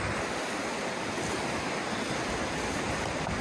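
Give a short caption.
River rapids rushing steadily in a full, even roar of whitewater, with a couple of brief faint clicks.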